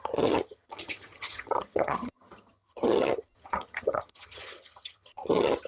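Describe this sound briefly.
Close-miked chewing and crunching of spoonfuls of Jolly Pong puffed-wheat cereal and Oreo cookies in milk, in irregular crunchy bites.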